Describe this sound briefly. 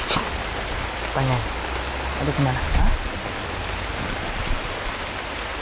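A steady wash of noise like light rain, with a low rumble as of wind on the microphone.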